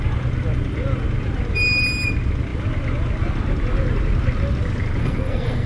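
Low, steady rumble of vehicle engines idling in the street, with faint voices of people in the background. A short, high beep sounds once about one and a half seconds in.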